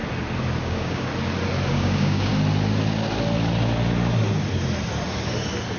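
A motor vehicle's engine running close by, a low hum that swells in the middle and drops away about four seconds in, over street background noise.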